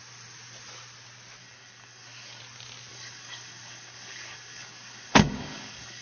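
A Jeep Wrangler door shutting once with a sharp thud about five seconds in, over a steady low hum and hiss.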